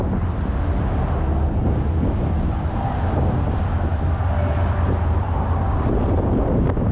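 Traffic on a busy city boulevard passing by, under a steady low rumble of wind buffeting the microphone.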